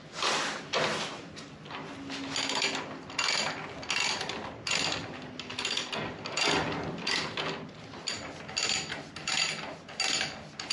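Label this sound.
ratchet wrench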